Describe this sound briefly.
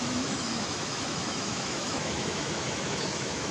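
Steady rushing of a river flowing over rocks.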